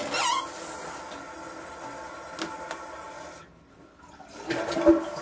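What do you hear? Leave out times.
Toilet flushing: water rushing and gurgling through the bowl and cistern, with faint steady tones under the noise and scattered splashes.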